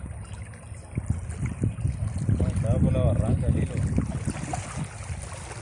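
Wind rumbling on the microphone over small waves lapping at the riverbank, with scattered light splashes. A voice speaks briefly about two and a half seconds in.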